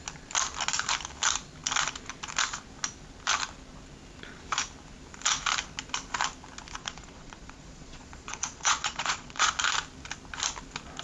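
A plastic 3x3 Rubik's cube being turned by hand: faint runs of quick clicks and clacks as its layers rotate, coming in bursts with short pauses between them.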